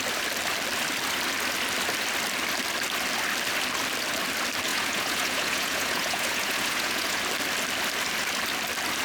Soundscapes > Nature
Brook In The Park
A gentle stream, softly babbling over smooth stones, recorded with crystal-clear fidelity on the Sony A7 III. The sound is a peaceful and immersive whisper of nature, capturing every delicate splash and murmur with warm, detailed richness.
A7III, ambience, ASMR, audio, babbling, brook, calming, crisp, delicate, field, flow, gentle, high, immersive, murmur, natural, nature, peaceful, quality, recording, serene, Sony, soothing, sounds, soundscape, stream, water